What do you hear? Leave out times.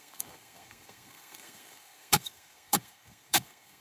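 A long-handled digging tool chopping into hard, dry earth in a narrow pit.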